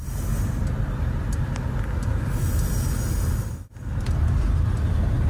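Steady low rumble of a car on the move, breaking off briefly about four seconds in.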